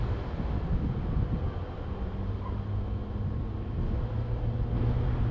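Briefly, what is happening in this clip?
Train running through the station, a steady low rumble with a continuous hum.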